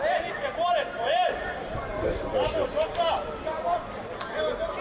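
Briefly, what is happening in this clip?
Men's voices shouting and calling out at a distance, in short irregular bursts, with a few sharp clicks between them.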